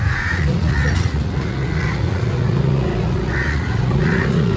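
A motor engine running steadily with a low rumble, with short high calls repeating over it.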